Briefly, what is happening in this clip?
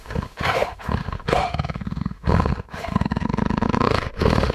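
A cheetah's calls.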